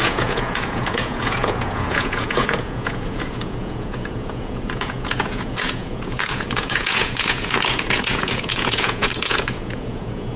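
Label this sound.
stand mixer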